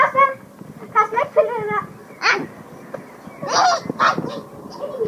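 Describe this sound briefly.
Young children's high-pitched voices, calling out, squealing and babbling in short bursts throughout, with no clear words.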